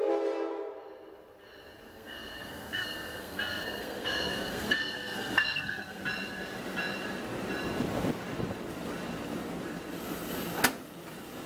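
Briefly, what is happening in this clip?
Amtrak passenger train coming into the station.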